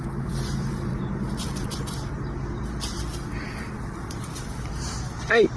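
A steady low hum with faint, scattered high chirps or ticks over it. A man calls out once near the end.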